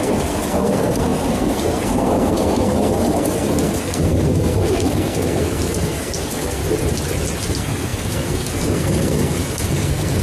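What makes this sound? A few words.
thunderstorm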